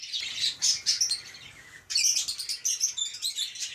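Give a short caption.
Lovebirds chattering: shrill, rapid, high-pitched calls in long bouts, breaking off briefly several times.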